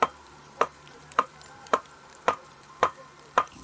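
Axe blows on wood in a steady rhythm: seven sharp strikes, a little over half a second apart, each with a short ring.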